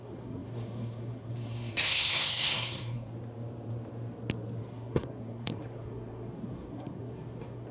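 Freshly roasted coffee beans tipped from a fluid-bed roaster's chamber into a stainless steel bowl, a loud rush of sound about a second long, some two seconds in. Under it the roaster's air blower keeps up a steady low hum, and a few sharp metal clicks follow as the chamber is handled.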